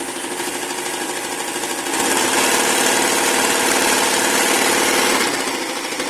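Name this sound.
sewing machine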